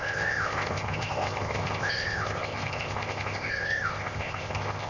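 A bird repeating a short, high whistled call about every two seconds, over a steady hiss.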